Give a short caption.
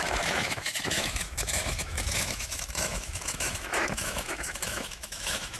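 Snowshoe footsteps crunching in packed snow at a walking pace, an uneven run of crunches with trekking-pole strikes mixed in.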